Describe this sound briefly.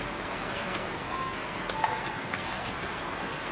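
Beef and mushrooms sizzling steadily on a small tabletop grill.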